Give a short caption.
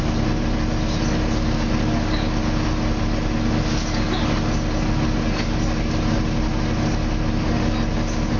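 Volvo B7TL double-decker bus heard from inside the upper deck: its engine running with the loud, steady, vacuum-cleaner-like whine of its cooling fan, the 'hoover' sound these buses are known for.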